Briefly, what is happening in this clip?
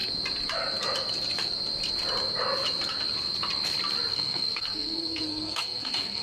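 Steady high-pitched drone of an insect chorus, with scattered clicks and knocks over it.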